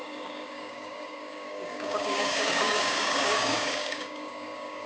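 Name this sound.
sewing machine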